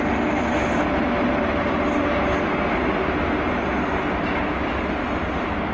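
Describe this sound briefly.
A GWR High Speed Train with Class 43 diesel power car 43004 passing, its engine running and its wheels rumbling over the rails.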